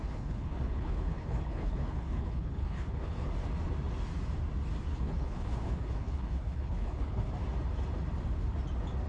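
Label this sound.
freight train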